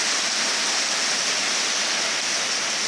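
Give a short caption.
Heavy typhoon rain falling steadily onto standing floodwater and wet ground, an even hiss.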